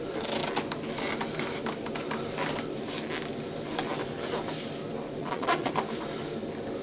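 Hands turning and handling a hard Shoretrooper replica helmet, giving scattered small clicks, taps and rubbing noises over a steady low hum.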